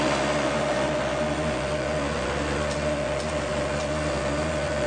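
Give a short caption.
DOLL Tree Trimmer truck-mounted tree-felling crane running.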